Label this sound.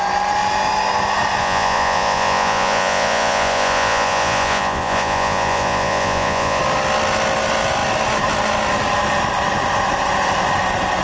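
motorcycle engine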